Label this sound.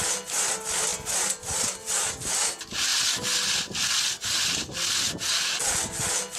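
handsaw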